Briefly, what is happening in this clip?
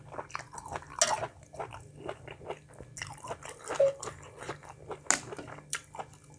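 Close-up eating sounds: quiet, irregular chewing and biting into a spicy Thai pounded-salmon salad with rice noodles, raw cucumber and lettuce, a run of small crunches and mouth noises.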